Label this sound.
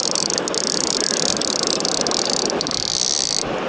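fly reel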